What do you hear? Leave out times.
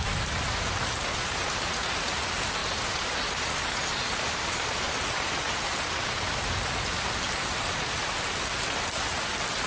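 Steady rain falling, an even hiss of drops on hard surfaces.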